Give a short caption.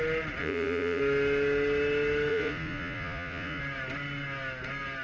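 Race car's Kohler engine heard from the cockpit, accelerating hard out of a slow corner and rising in pitch through a series of quick upshifts.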